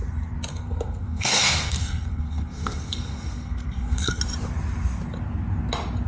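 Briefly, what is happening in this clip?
Pressure flaking the edge of a heat-treated Flint River chert knife preform: small clicks of the tool on the stone.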